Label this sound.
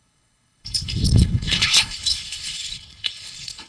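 metal hoist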